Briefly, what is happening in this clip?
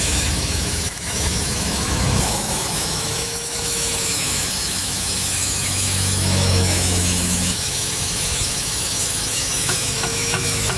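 Stick (arc) welding: the electrode arc crackling and hissing steadily as a steel exhaust extension pipe is welded onto the muffler.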